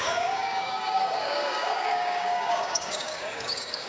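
A basketball being bounced on a hardwood court during a free throw, over arena crowd noise and voices that include a couple of long held yells.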